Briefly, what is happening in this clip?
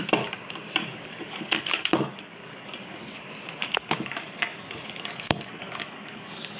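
Handling noise of a plastic wired headset and its cable.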